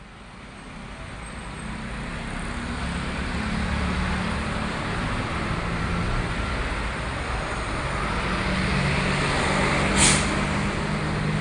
Chiayi Bus Stop - Commuting time street
Commuting time street, Sony PCM D50 + Soundman OKM II
Xi District, Chiayi City, Taiwan, 26 July 2013, 17:36